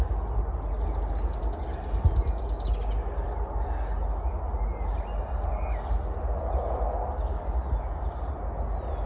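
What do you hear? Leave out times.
Birds calling over a steady low rumble.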